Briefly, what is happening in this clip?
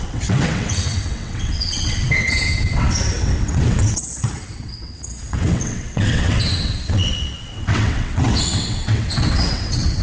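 Indoor football play in a sports hall: many short, high-pitched squeaks of sneakers on the hall floor, mixed with knocks of the ball being kicked and bouncing, echoing in the large hall.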